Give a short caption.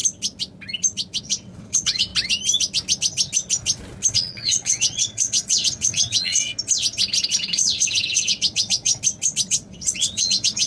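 Young European goldfinches begging to be fed by the parent bird: a fast, nearly continuous string of high chirping calls, broken by short pauses and mixed with rising and falling swooping notes.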